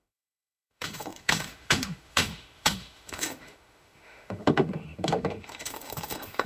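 After a fade of the score and a moment of silence, a run of sharp knocks and cracks, about a dozen, unevenly spaced and bunching up about four and a half seconds in, like hard objects being struck or broken.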